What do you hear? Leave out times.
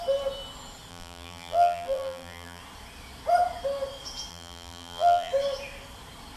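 Common cuckoo giving its classic 'cuck-oo' call, a higher note falling to a lower one.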